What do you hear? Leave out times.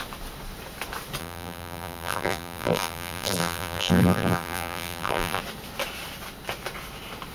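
Leather pieces and a knife being handled on a cutting mat: scattered light clicks and knocks.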